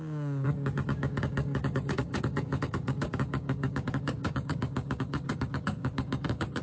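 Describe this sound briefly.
Modified Honda Civic hatchback's engine held at high revs on a two-step launch limiter, its exhaust crackling and popping rapidly.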